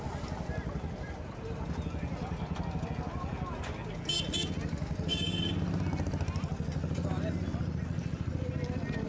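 A small engine running steadily close by, a low, fast throb that grows louder about five and a half seconds in. It sits over the chatter of a crowded street, with two short high-pitched sounds cutting in around the middle.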